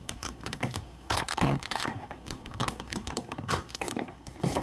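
Irregular hard-plastic clicks and clacks of a Masterpiece Soundwave toy being handled as its chest cassette door is opened, with a louder clack about one and a half seconds in.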